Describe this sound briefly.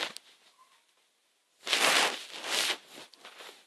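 Scuffing and crackling noises close to the microphone as a puppy plays right at the phone.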